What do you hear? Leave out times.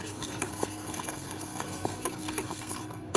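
A spoon or whisk stirring and scraping a mixture in a metal pan or bowl, with short clinks against the sides.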